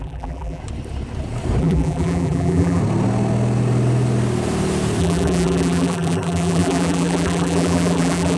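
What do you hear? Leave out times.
Motorboat engine running at speed, with water rushing past the hull.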